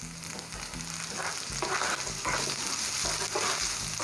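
Chopped onion, garlic cloves and spices sizzling in oil in a nonstick frying pan, with a spatula stirring through them in repeated scraping strokes from about a second in.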